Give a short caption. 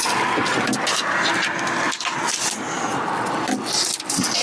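Rubber squeegee being wiped across wet window glass: a series of short scrapes and clicks, over the steady sound of road traffic.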